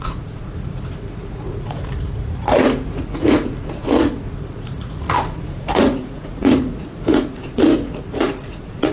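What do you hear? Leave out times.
A person biting and chewing crunchy butter muruku, a fried rice-flour spiral snack.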